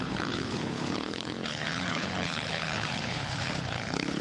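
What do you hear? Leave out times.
Several motocross bikes racing, their engines revving up and down over and over as the riders work the throttle through corners and jumps.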